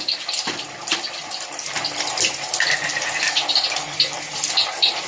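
A glass seasoning jar being handled and tipped, giving scattered light clicks and clinks over a steady background hiss.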